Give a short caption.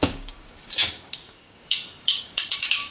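Hand wire crimper squeezing crimp connectors onto wire ends.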